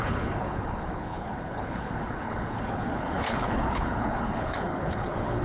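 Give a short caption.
Steady road traffic.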